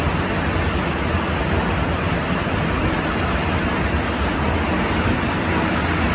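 Sapporo Municipal Subway 8000-series train running on rubber tyres through a tunnel, heard from inside the car: a steady, even rumbling running noise.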